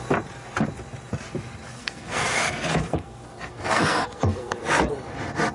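Handling noise on a bare wooden subwoofer box: a series of light knocks and two longer scraping rubs, one a little before the middle and one about two-thirds through.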